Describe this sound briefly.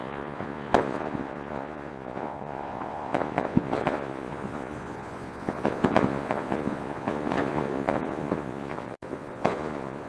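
Firecrackers and fireworks going off all around: a dense, continuous crackle broken by many sharp, loud bangs at uneven intervals.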